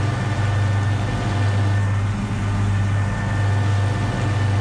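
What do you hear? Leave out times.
Massey Ferguson 6180 tractor's straight-piped six-cylinder diesel running steadily under load while driving disc mowers.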